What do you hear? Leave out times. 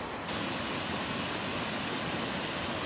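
Steady rush of running water from a stream.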